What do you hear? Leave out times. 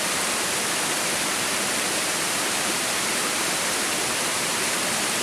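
Water spilling over a broad river weir: a steady, hissing rush that does not change.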